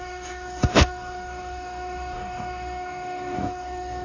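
CNC milling machine running, a steady whine of several held tones. Two sharp knocks come close together about a second in, and a lighter one comes near the end.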